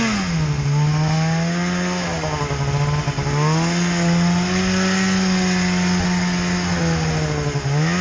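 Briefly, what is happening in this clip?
Snowmobile engine idling steadily.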